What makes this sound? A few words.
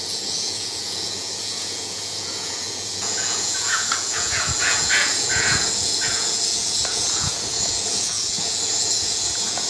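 boiling pot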